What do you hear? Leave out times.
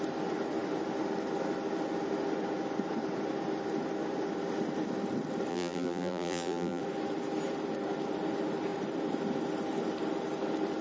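Steady hum of a research ship's deck machinery, with several held tones, over a constant rush of water discharging alongside the hull.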